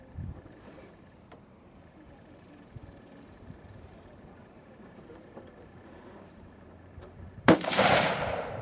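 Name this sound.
rifle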